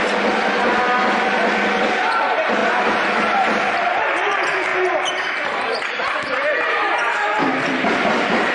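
A basketball being dribbled on a hardwood court during live play, under voices. Near the end a referee's whistle blows a short steady note for a foul.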